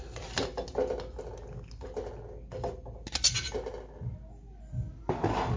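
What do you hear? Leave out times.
A perforated metal skimmer scraping and clinking against the inside of an aluminium pot as boiled broccoli is scooped out of the water: irregular scrapes.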